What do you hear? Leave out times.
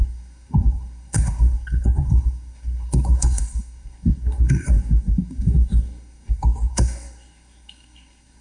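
Typing on a computer keyboard in quick bursts of keystrokes, with heavy thumps and short pauses between bursts.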